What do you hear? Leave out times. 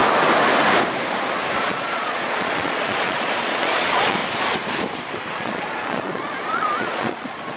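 Ocean surf washing in and breaking, with wind buffeting the microphone.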